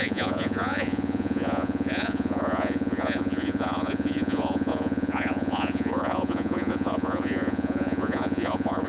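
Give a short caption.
Supercharged V8 of a 2024 Mustang Dark Horse cruising, heard inside the cabin.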